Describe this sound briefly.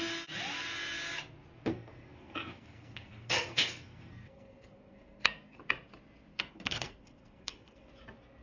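Bosch POF 1200 AE plunge router running, its high whine dipping in pitch each time the bit bites into the ash.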